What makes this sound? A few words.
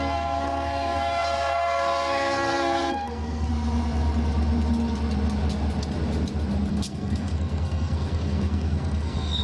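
train horn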